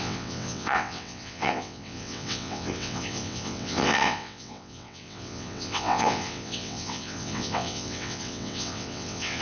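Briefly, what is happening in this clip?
Groundwater dripping from old pipes under a railway bridge into a river: irregular single plops and splashes, about a dozen, over a steady wash of moving water.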